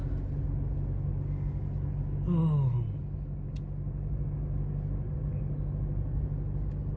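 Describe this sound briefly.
Steady low rumble and hum of a car's engine and tyres, heard from inside the cabin while driving.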